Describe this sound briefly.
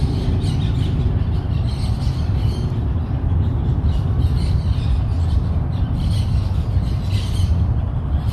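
Outdoor ambience: a steady low rumble with faint bird chirps, and a single sharp click late on.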